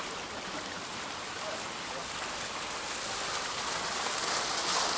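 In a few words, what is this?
fountain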